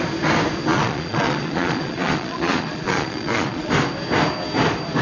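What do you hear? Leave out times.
Rio Grande Southern #20, a narrow-gauge 4-6-0 steam locomotive, working under steam with a steady, even beat of exhaust chuffs and hissing steam.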